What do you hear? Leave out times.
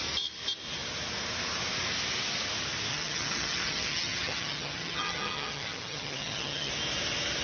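Traffic on a flooded street in heavy rain: a steady rush of rain, water and passing vehicles.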